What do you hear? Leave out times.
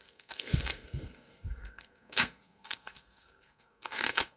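Crinkling and tearing of a trading-card pack wrapper handled by gloved hands, in about five short, separate rustles.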